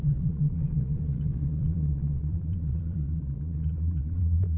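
Car cabin noise while driving: a steady low rumble of engine and tyres heard from inside the taxi. The hum deepens about four seconds in.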